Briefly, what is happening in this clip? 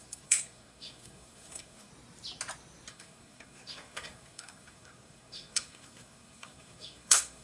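Irregular small clicks and taps of hand tools and parts against a motorcycle engine as it is worked on by hand.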